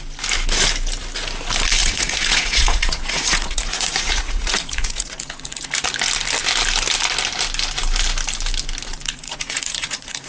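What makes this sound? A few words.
paper wrapper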